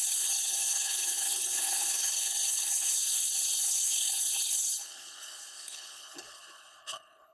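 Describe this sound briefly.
Hunter No. 5 cupped carbide tool shear-scraping end grain inside a spinning wooden box on a lathe: a steady high hiss of cutting over the lathe's running whine, a light finishing cut to clean up tear-out.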